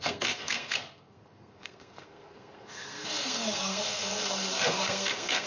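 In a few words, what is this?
power tool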